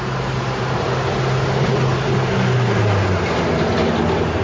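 Steady low hum of a running motor, dropping in pitch about three seconds in, with a few faint clicks as a plastic alarm connector cover is pushed into place.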